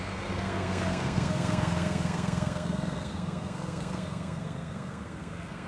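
A motor vehicle passing on the road: a low engine hum that swells about one and a half seconds in and then fades away.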